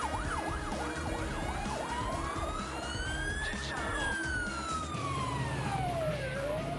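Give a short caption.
Fire engine siren: a brief fast yelp.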